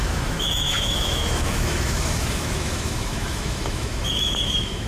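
Road traffic on a wet street: motorbikes and cars passing, a steady low engine rumble with tyre hiss. Two short high-pitched beeps, about three and a half seconds apart, stand out above it.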